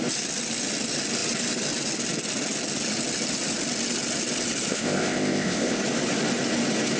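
Engine of a bucket truck running steadily, with a loud hiss over it; the sound cuts off abruptly near the end.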